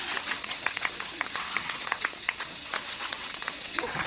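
Irregular footfalls of runners slapping on wet pavement over a steady hiss of water spraying from a garden hose.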